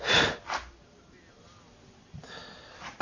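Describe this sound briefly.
A steel rule set down on a wooden workbench and board.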